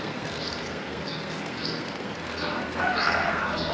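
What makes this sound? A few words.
rooster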